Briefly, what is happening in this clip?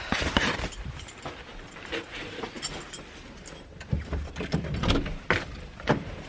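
Handling noise: rustling with scattered knocks and clicks at irregular moments, as belongings and the recording phone are moved and jostled.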